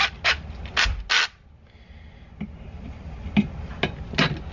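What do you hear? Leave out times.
Power drill with a larger gold twist bit boring out a pilot hole in a steel seat-mounting bracket, run in several short bursts.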